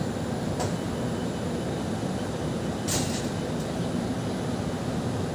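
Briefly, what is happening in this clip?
Kaohsiung light rail tram creeping slowly into a station, a steady low running hum.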